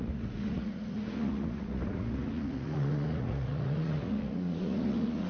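Jet ski engine running at speed, its pitch slowly rising and falling, over a rush of wind and spray.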